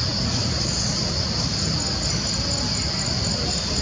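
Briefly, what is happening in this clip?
A steady, shrill insect chorus from crickets or cicadas.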